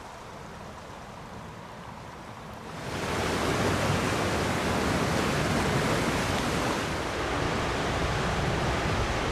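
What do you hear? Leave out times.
Steady rushing of river water, in several takes cut together.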